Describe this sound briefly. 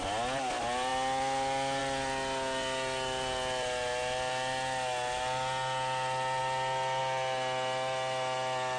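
Stihl 070 two-stroke chainsaw ripping lengthwise along a log in a freehand milling cut.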